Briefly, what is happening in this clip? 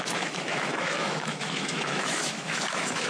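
Footsteps of runners on a rocky mountain trail, with irregular clicks and rustling throughout.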